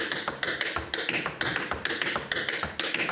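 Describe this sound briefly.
Metal taps on tap shoes striking the floor in a fast, unbroken stream of clicks as the Cincinnati tap step (spin, heel, shuffle, heel, step) is repeated over and over.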